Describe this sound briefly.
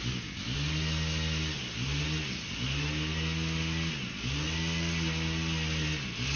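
Chainsaw running as it cuts branches.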